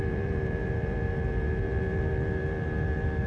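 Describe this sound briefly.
Airbus A320-200's jet engines running steadily, heard from inside the passenger cabin: a loud low rumble with several steady whining tones on top.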